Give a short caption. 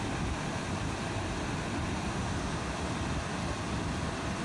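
Steady in-cabin road noise of a car driving on a slushy, snow-covered highway: a constant low rushing of tyres and engine, with a few brief small knocks.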